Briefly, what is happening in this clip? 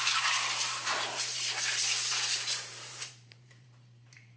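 Can of compressed air hissing in short bursts as it blows dust off the circuit boards inside a CRT monitor. Several quick bursts come first.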